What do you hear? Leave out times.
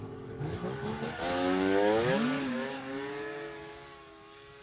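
Two-stroke engine of a vintage Polaris snowmobile idling.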